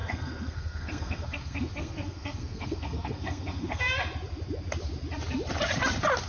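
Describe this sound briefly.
Chickens clucking: a handful of separate short calls.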